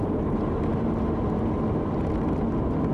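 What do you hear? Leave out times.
Steady road noise inside a Subaru XV cruising on an expressway: tyre roar and engine hum.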